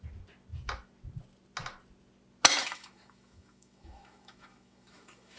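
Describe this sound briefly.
Small metal parts clicking and scraping against a bicycle frame as they are fitted by hand.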